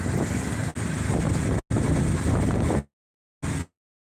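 Wind and road noise on the microphone of a moving open-sided auto-rickshaw (tuk-tuk). The sound cuts out completely about three seconds in, with one short burst returning near the end: live-stream audio dropping out.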